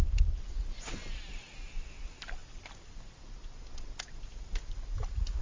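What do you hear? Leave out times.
Sounds of a kayak on the water.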